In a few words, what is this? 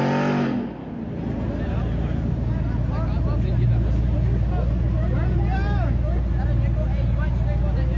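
car engine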